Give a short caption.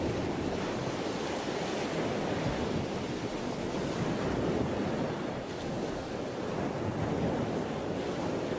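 Ocean waves surging.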